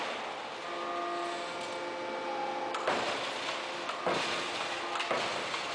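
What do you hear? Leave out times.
3-ton double-column open-die forging hammer striking a glowing hot workpiece.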